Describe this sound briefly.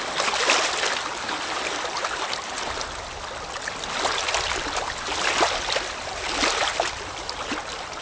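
Aquarium water trickling and gurgling, with small irregular splashes and a low rumble that comes and goes.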